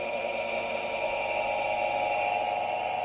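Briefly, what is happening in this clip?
Induction electric motor, run in resonance with a capacitor on 220 V, driving a car alternator: a steady electric whine and hum with several held high tones. The alternator is being switched into self-excitation and takes load from the motor.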